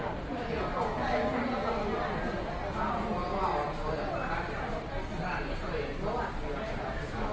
Taipei Chang Gung Memorial Hospital, Taipei City - in the hospital
Taipei City, Taiwan, 29 October 2012, 15:34